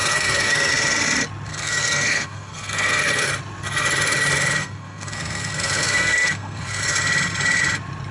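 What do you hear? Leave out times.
Metal turning tool cutting a spinning wooden spindle on a lathe.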